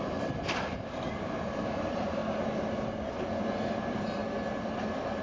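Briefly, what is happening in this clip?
Railway turntable turning with a steam locomotive and a diesel shunter on its bridge.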